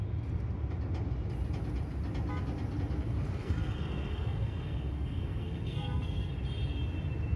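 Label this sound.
road traffic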